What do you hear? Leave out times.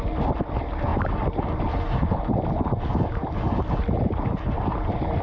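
Inside a Bosch dishwasher during the wash cycle: water jets from the spray arms splash and patter hard against the camera and the racks, a dense, steady spraying with a faint hum underneath.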